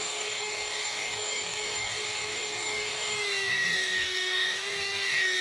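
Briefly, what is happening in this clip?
A hand back saw cutting a wood block in two short spells of strokes, a few clicks.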